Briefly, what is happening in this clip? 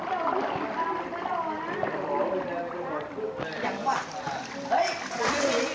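Water splashing as crocodiles lunge up out of the pond for meat dangled on a line.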